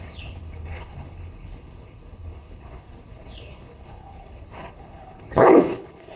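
Bullmastiff gives a single short, loud bark near the end. Before it, two brief falling bird chirps sound over a quiet background.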